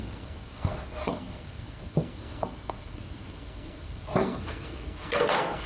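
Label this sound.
power drill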